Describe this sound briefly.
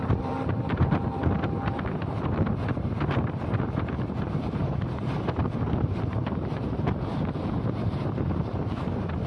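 Passenger train running at speed, heard at an open carriage doorway: steady wind buffeting the microphone over the running noise of the coach, with irregular clacks and rattles from the wheels on the track.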